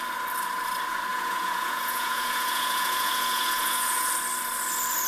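Mini lathe running with its tool bit facing off the end of a PVC pipe: a steady motor whine under the continuous hiss of the cut, with a high squeal sliding downward near the end. The cut now sounds full rather than interrupted, the sign that the uneven pipe end is nearly faced flat.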